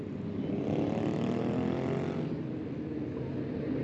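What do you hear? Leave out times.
Motorcycles of a group rally riding past one after another along a busy road, their engine notes rising and falling in pitch as each accelerates by, over steady traffic. Several louder passes stand out.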